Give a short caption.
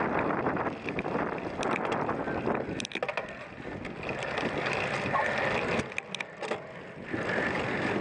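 Wind rushing over the microphone and the rattle of a cyclocross bike ridden over rough ground, with frequent sharp clicks and knocks.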